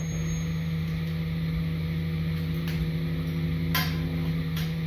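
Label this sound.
wrench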